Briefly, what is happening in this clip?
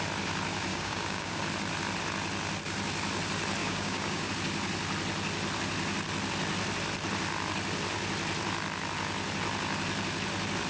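Ilyushin Il-14T's Shvetsov ASh-82T radial piston engine and propeller running steadily on the ground during an engine run-up.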